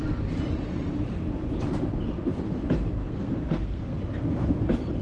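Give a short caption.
Hussain Sagar Express passenger train running on the track: a steady low rumble with scattered sharp clicks from the wheels and rails.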